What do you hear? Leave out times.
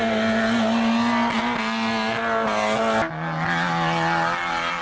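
Rally car engines at high revs on a tarmac stage, several cars in turn, each engine climbing and dropping in pitch through the gears.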